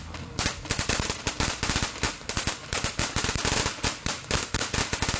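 A string of firecrackers going off: a rapid, irregular run of sharp cracks, many each second.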